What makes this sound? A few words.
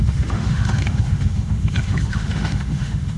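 wind noise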